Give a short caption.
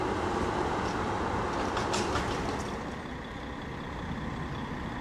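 Trams running on street tracks among city traffic: an ex-Basel Duewag tram passes close by.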